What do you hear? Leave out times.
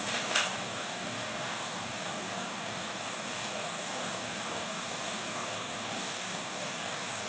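Steady, even background hiss.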